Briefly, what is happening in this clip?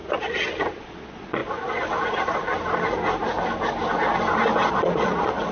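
A few light taps and paper handling.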